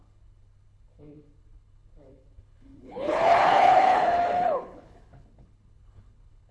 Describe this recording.
For Shetland Wool Week this year, I decided that I needed to launch a new sound piece. The piece is called Knitting Pundits, and involves myself and my wondrous comrade Louise Scollay (AKA Knit British) commentating on the technical skillz of knitters in the manner of football pundits. We wrote out a script which included a lot of word play around foot-work (football) and sock construction (knitting) and also involving superb puns involving substitutions (as in when you run out of yarn) and so on. We read out our entertaining script and then explained that to really bring the concept alive, we needed some sounds from the audience - the sense of an engaged stadium of knitters, following the play with rapt attention. To collect their responses and to create this soundscape, I read out scenarios in knitting which I then correlated to football. An offside situation; a knitting foul; a goal; winning the match; and making it to the wool cup.